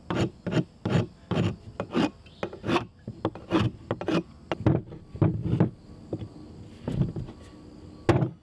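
Round rasp scraping a wooden hammer handle in quick back-and-forth strokes, about three a second, taking down the handle's sides to fit the hammer's eye. The rasping stops about five and a half seconds in, and the steel hammer head is test-fitted onto the handle, with one sharp knock about seven and a half seconds in.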